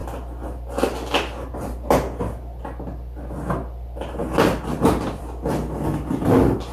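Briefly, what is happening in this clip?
Large cardboard TV shipping box being opened by hand: flaps scraping, rustling and knocking in irregular bursts, a few louder scrapes and thuds among them.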